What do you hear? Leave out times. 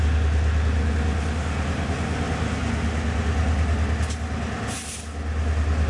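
Two EMD GP38-2 diesel-electric freight locomotives approaching and passing at the head of a freight train, their engines a steady low rumble.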